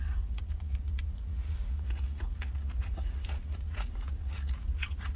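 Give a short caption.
Biting and chewing a chocolate-coated ice cream bar studded with crisp pieces: sharp, irregular crunching clicks. A steady low rumble from the car runs underneath.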